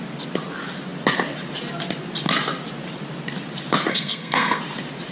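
Pickleball rally: paddles hitting the hard plastic ball, a handful of sharp pops about a second apart.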